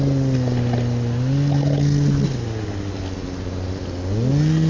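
An engine running faintly, its pitch stepping up and down several times as it revs and eases off, with a few light knocks about two seconds in.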